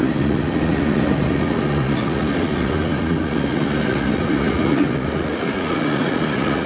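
Open-top hopper cars of a freight train rolling past close by: a loud, steady rumble of steel wheels on the rails.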